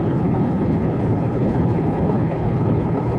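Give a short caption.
Sanriku Railway diesel railcar running at speed, heard from inside the car: a steady engine drone mixed with wheel and rail noise.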